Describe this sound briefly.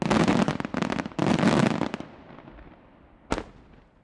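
Professional fireworks display.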